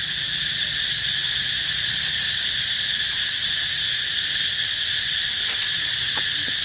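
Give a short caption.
Steady, unbroken high-pitched chorus of insects.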